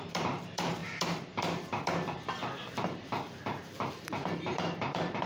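Butcher's cleaver chopping mutton on a wooden chopping block, repeated sharp strokes at about two a second.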